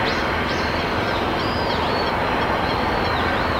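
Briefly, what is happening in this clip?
The Cessna Citation V's twin Pratt & Whitney JT15D turbofans at taxi power, a steady hiss with a thin whine, slowly fading.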